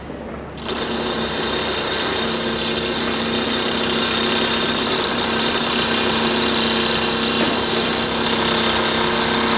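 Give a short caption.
Construction machinery running: a steady, dense mechanical rattle with a held whining tone.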